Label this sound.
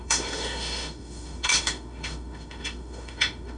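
spoon and bowl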